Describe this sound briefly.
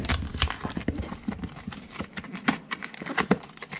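A Pokémon booster pack's cardboard-and-plastic blister packaging being handled and pried apart by hand: irregular crackling and crinkling with many sharp clicks.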